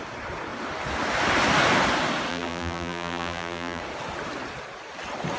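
Small waves breaking and washing up a sandy beach, one wave swelling loudest about two seconds in and then easing off. Wind buffets the microphone.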